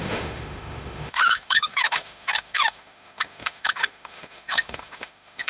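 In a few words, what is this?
circuit board handling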